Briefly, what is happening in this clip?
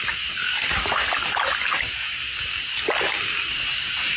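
A steady chorus of frogs calling.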